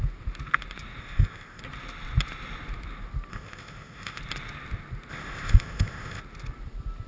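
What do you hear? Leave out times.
Skis hissing and scraping through heavy, wind-affected snow, swelling and fading with each turn, with irregular sharp low thumps from jolts on the helmet camera.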